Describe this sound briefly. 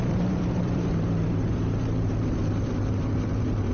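Yamaha MT-07's parallel-twin engine running loud and steady under load in fifth gear at highway speed. Its note climbs gradually as the bike speeds up.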